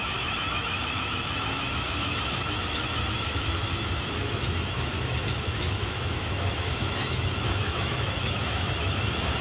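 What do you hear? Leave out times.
A South West Trains Class 450 Desiro electric multiple unit running away along the tracks, with a steady whine from its electric traction equipment over a low rolling rumble.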